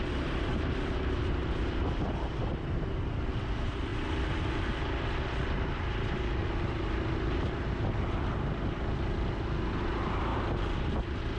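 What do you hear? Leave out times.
Exhaust and engine of a Honda Super Cub C125's air-cooled single-cylinder motorcycle engine running on the move, with wind rushing over the microphone.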